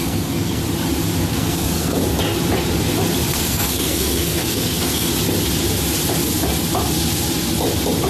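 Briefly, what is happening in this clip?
Food frying and sizzling in a wok on a gas wok range, over a steady low rumble, with frequent clinks of a metal ladle against the wok and steel bowls.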